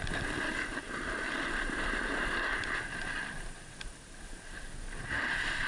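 Skis or snowboard sliding and scraping over packed, chopped-up piste snow during a downhill run, a continuous hiss that swells three times: at the start, about halfway, and near the end.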